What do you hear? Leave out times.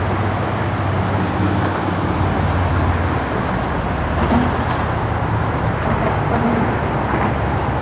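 Steady road traffic noise of cars passing, with low engine hum early on.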